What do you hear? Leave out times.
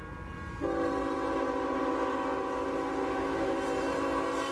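Union Pacific freight locomotive's multi-chime air horn sounding four blasts of a chord, the third shorter than the others, in the long-long-short-long pattern of a grade-crossing signal as the train approaches.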